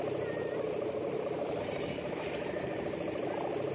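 Sendaren kite hummers with mica (plastic film) ribbons droning in the wind overhead: a steady buzzing hum that wavers and swells every couple of seconds, with several hummers sounding together.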